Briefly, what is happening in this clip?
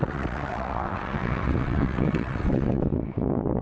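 Wind buffeting the microphone in uneven gusts.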